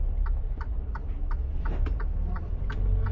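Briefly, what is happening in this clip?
Semi truck's diesel engine running with a low rumble inside the cab as the truck backs up.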